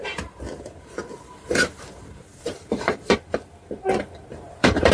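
Scattered small clicks and taps of a nut being fitted onto a DC power jack inside the decoder's cabinet and tightened with pliers, with a louder click near the end.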